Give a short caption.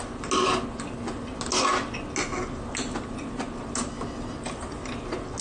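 Close-miked eating: a metal fork clicking and scraping in plastic takeout containers, with chewing of baked pasta and salad. An irregular scatter of sharp clicks.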